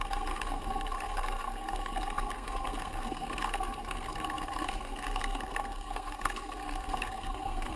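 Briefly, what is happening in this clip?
Mountain bike riding over a dirt forest road.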